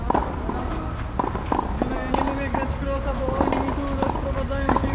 Poznan, downtown, Nosowskiego street, tenis courts - afternoon practice
tennis ball pop right left right, players groaning when smashing the ball
Polska, European Union, 8 July